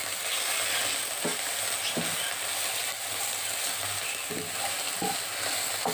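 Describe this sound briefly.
Chopped ginger, green onion and green chilli being sautéed in oil in a non-stick wok, sizzling steadily while a wooden spoon stirs and scrapes through them, with occasional light knocks of the spoon against the pan.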